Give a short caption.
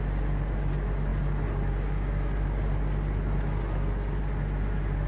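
Universal U650 tractor's four-cylinder diesel engine running steadily as the tractor drives along, heard loud from inside the cab.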